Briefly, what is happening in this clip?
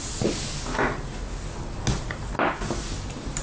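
Quick-release bar clamps with plastic trigger grips being handled on a wooden table: several sharp clicks and knocks of the clamps.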